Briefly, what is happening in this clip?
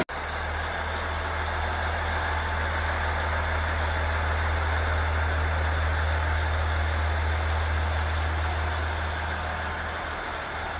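KiHa 110 series diesel railcar pulling out of a station platform.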